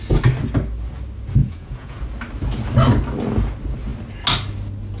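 A few soft knocks and rustles of handling, then one sharp click of the Matchless HC-30 amplifier head's toggle switch being flipped on about four and a half seconds in. After the click the amp gives a steady low hum.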